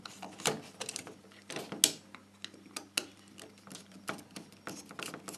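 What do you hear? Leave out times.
Screwdriver loosening the terminal screws of a plastic light switch to free its wires, with irregular small clicks and scrapes of metal on plastic.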